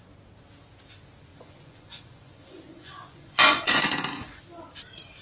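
A spoon knocking twice against a kitchen container, sharp and close together, with a short ringing clatter after. A few faint clicks come before it.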